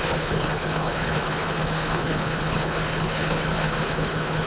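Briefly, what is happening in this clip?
Engine idling steadily, a constant low hum that does not change.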